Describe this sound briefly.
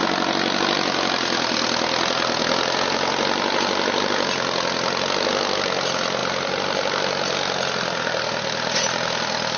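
Mahindra Arjun Novo 605 tractor's diesel engine running steadily under load as it pulls a tined cultivator through dry soil.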